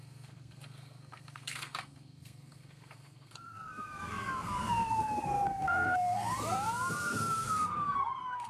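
Light plastic clicks and knocks from a toy fire truck and its ladder being handled. About three and a half seconds in, a real fire engine's siren starts, wailing slowly down in pitch, then sweeping back up and falling again, with more overlapping siren sweeps and a hiss of street noise.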